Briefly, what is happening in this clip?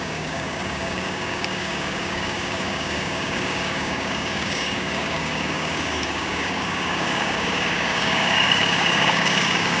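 Off-road 4x4's engine running steadily as it crawls through deep mud ruts, heard from a distance with wind noise on the microphone.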